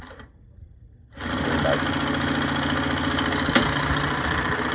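Consew 255RBL-25 walking-foot industrial sewing machine starting up about one and a half seconds in and then running steadily, stitching through heavy nylon webbing, with one sharp click about halfway through.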